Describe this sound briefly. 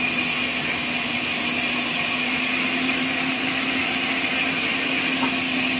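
Horizontal band sawmill running steadily.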